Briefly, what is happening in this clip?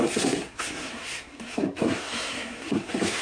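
Gloved hands mixing trout chow pack bait (fish-feed pellets wetted with egg whites) in a plastic bucket.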